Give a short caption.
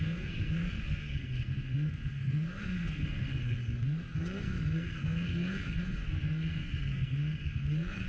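Snowmobile engine running loud and continuously while under way, its pitch rising and falling again and again as the throttle is worked.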